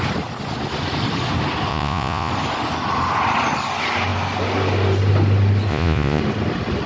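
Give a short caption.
City feeder bus heard from inside as it drives along: the engine is running and there is steady road noise, with the low engine note coming and going.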